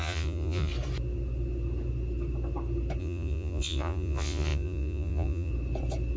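A metal spoon scraping and tapping as sautéed mushrooms are spooned onto a steak taco: a few short scrapes and soft knocks, with a sharp clink about three and a half seconds in, over a steady low hum.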